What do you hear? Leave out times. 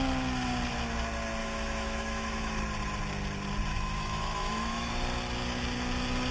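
Onboard sound of a Honda CBR600 F4i sportbike's inline-four engine on track with wind rush.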